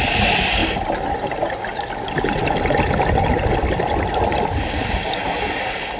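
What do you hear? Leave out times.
A scuba diver breathing through a regulator underwater.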